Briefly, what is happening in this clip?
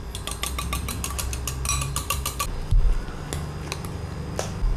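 Wire whisk beating whipping cream in a glass bowl.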